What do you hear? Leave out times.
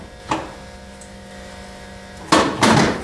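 Metal lid of a solar grill prototype being handled.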